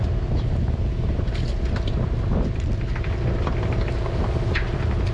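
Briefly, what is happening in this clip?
A party fishing boat's engine running with a steady low drone, with scattered small clicks and knocks over it.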